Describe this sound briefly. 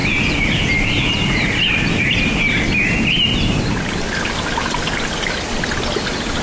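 Outdoor ambience of small birds singing and chirping.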